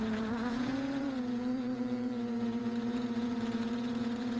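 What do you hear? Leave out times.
Mini foam tricopter's electric motors and propellers whining at a steady pitch, heard from on board.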